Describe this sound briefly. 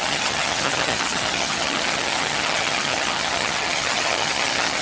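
Shallow rocky stream rushing steadily over and around boulders, an unbroken wash of flowing water, after several inches of rain.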